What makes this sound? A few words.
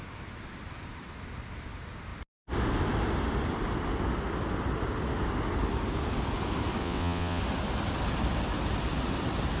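waterfall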